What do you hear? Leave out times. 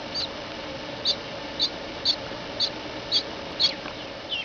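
Three-day-old Blue Swedish and Buff Orpington ducklings peeping.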